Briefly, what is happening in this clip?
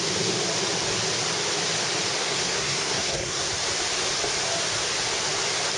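Heavy wind-driven rain and strong gusting wind in a severe storm: a loud, steady rushing noise.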